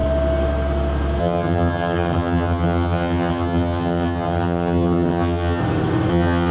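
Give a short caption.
KiHa 120 diesel railcar running under power, its engine drone steady and a gear whine slowly rising in pitch.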